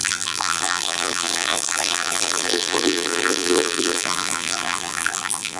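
A steady stream of running water splashing, tapering off near the end.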